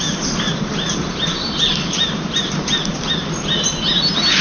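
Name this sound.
birds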